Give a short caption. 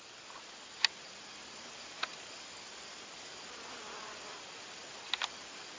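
Steady high-pitched trill of insects in the background, with a few faint clicks.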